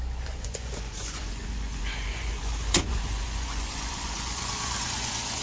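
Mercedes-Benz W111's M180 straight-six idling steadily just after starting, running on a custom-built EFI conversion that has not yet been tuned. A single sharp click about two and a half seconds in.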